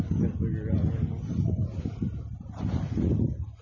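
A man's voice calls out briefly near the start, over an irregular low rumble of noise on the microphone.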